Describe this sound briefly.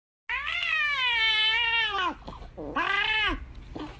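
Domestic cats meowing.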